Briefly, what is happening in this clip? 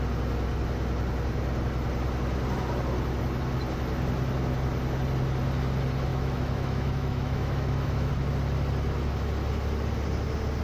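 Ashok Leyland diesel bus engine running at speed with road and tyre noise, heard from inside the bus.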